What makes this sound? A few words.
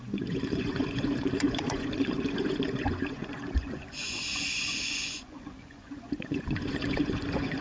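scuba regulator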